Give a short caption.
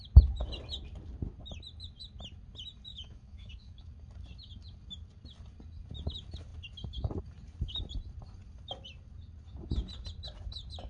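Baby Polish chicks peeping: many short, high chirps in quick runs, with a few dull knocks.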